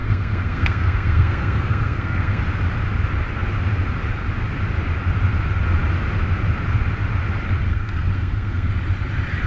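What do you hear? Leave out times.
Wind rushing steadily over the camera microphone in paraglider flight: an even hiss with a low rumble.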